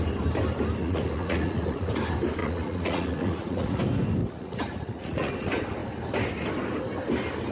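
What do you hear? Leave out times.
A diesel locomotive and its passenger coaches rolling past at arrival.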